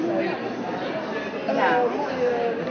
Soundscapes > Indoors
Dutch crowd busy internal walla ZIMIHC cafe 11-10-2025. Recorded with iPhone 16 stereo microphones.
Busy walla of Dutch people near a bar/cafe. Some kitchenware sounds.